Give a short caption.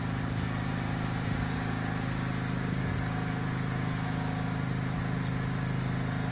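A steady mechanical hum from a running machine, even in level throughout.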